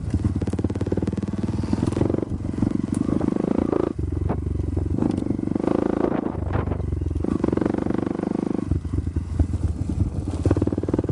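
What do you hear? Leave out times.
Dirt bike engine running as the bike is ridden over a rough dirt trail.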